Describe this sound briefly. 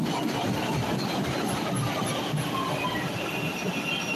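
CTA 'L' train pulling in alongside an elevated platform, its wheels rumbling on the track, fading steadily as it slows.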